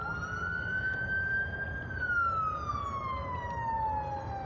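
Emergency vehicle siren wailing: the pitch sweeps up quickly, holds high, slides slowly down over a couple of seconds, then jumps up again near the end. Road traffic rumbles underneath.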